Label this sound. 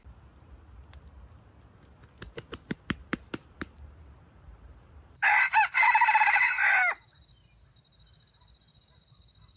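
rooster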